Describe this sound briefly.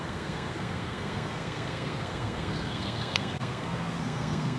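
Outdoor ambience: a steady low rumble of distant traffic, with small birds chirping in short bursts now and then.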